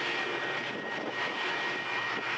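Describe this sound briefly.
A train passing with the rushing rumble of wheels on rail.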